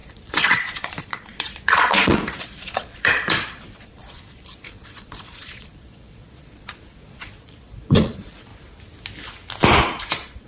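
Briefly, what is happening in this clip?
Slime squeezed and pulled by hand, making irregular sticky clicks and pops, with plastic slime containers handled.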